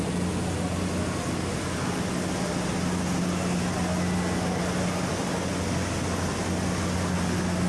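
Steady low hum under a constant hiss of background noise, with no distinct events.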